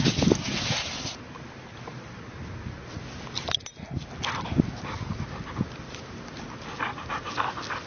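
A standard poodle panting close by, in soft breathy strokes. A loud rush of noise fills the first second and a half.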